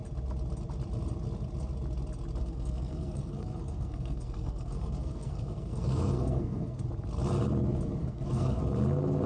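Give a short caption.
A vehicle engine running steadily.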